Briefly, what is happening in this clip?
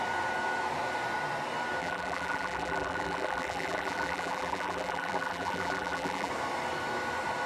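Hair dryer running continuously: an even rush of blown air with a steady high whine from the motor running through it.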